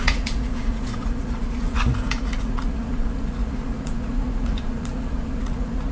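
Light plastic clicks and handling sounds from a battery being fitted into and pressed against a small handheld battery tester, thickest in the first few seconds, then a few scattered clicks. A steady low hum runs underneath.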